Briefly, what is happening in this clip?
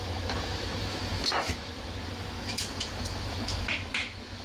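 Scattered light clicks, clinks and knocks of kitchenware.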